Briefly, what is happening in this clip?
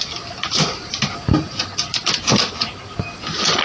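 Hands handling things on a table: irregular light clicks and taps.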